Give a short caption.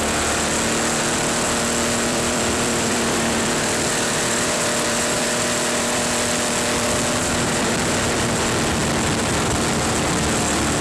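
Open-frame buggy's engine running at a fairly steady pitch while it is driven across rough paddock grass, over a constant hiss.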